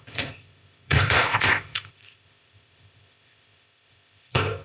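A few short knocks and clattering handling noises: a cluster of several quick knocks about a second in, then two more near the end, with quiet between.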